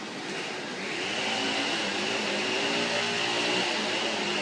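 A motor running with a steady low hum, joined about a second in by a steady high-pitched whine.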